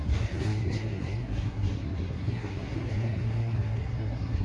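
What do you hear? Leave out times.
Double-stack intermodal container train rolling past on steel wheels: a steady low rumble of well cars over the rails.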